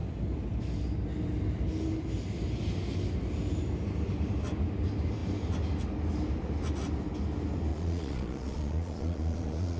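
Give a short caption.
MTR M-Train electric metro car pulling out of a station and gathering speed: traction motors humming in several steady tones and the wheels running on the rails, growing gradually louder as the train accelerates into the tunnel.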